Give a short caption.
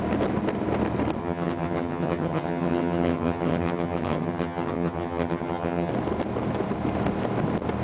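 Twin rebuilt 509 big-block V8 inboard engines of a Fountain 32 powerboat running steadily at speed, with wind buffeting the microphone.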